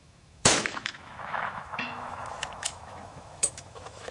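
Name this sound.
rifle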